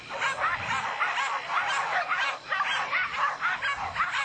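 Dog barking excitedly in a rapid, unbroken string of high barks, several a second.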